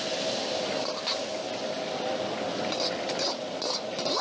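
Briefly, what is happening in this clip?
High-powered gas wok burner running with a steady rushing noise, while a metal ladle scrapes and clinks against the wok and food sizzles in hot oil.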